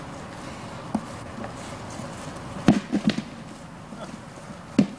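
Football being kicked on grass: a handful of short, dull thuds, the loudest about three seconds in with two quicker ones right after it, and another near the end, over steady camcorder hiss.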